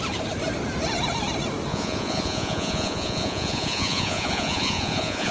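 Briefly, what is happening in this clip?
Steady rush of water pouring over a low weir, with the thin whine of the Redcat Gen 7 crawler's electric motor and gears wavering up and down in pitch as it is throttled over the rocks.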